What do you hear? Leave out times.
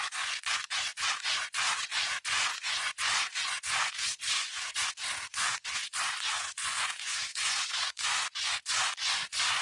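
Velcro hook tape being rubbed and scratched against loop fabric in rapid, rough, crunchy strokes.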